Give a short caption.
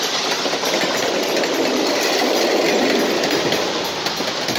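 Passenger coaches rolling past at close range.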